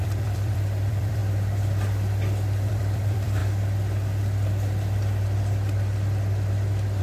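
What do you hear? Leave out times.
Kangkong (water spinach) boiling in a metal pot under a steady low hum.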